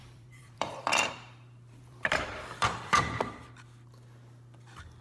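Wooden knocks and clatter as short pieces of framing lumber are handled and set down. The loudest is a quick run of three or four knocks two to three seconds in, over a faint steady low hum.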